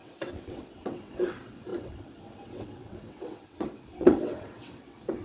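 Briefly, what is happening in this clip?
A wooden spatula scraping and knocking against an aluminium pot as it stirs and mashes stiff, crumbly rice-flour dough. The strokes are irregular.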